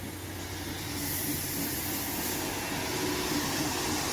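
Diesel railcar passing close by, its engine droning steadily over the rumble of wheels on the rails, growing louder as it nears.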